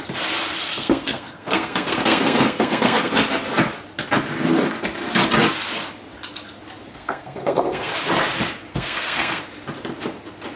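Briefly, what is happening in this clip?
Box cutter slicing through the packing tape and cardboard of a large shipping box, in irregular scraping strokes with tearing and rustling of cardboard.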